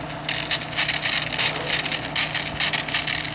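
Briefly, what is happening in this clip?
A hose's water jet spraying and spattering onto an elephant lying in mud.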